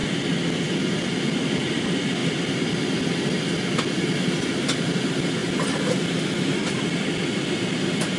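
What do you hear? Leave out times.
Steady cabin noise inside an Airbus A320 airliner on approach: an even low rumble of jet engines and airflow over the fuselage, with a few faint clicks.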